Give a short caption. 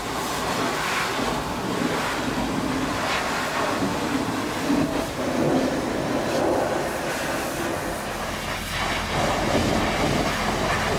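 High-pressure washer lance spraying water onto a bus's wheel and underbody: a steady hiss of spray.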